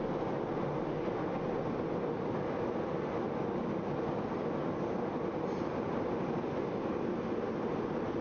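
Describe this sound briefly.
Nagoya Subway N3000 series train running at steady speed, heard from inside the car: even, unbroken wheel-on-rail and running noise with no rise or fall in pitch.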